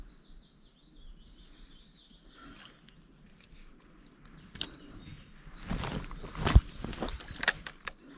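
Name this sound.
bird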